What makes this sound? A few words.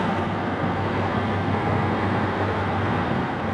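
diesel train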